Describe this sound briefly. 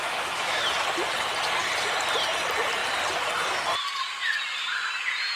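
Jungle ambience of many quick chirping calls from small wildlife.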